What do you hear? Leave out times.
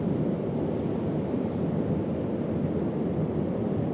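Steady rush of a small stream pouring over rocks in a whitewater riffle close to the microphone.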